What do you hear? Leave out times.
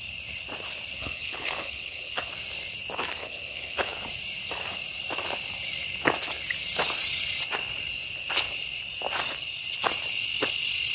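Insects along a creek trilling steadily in a high-pitched evening chorus, with scattered faint clicks.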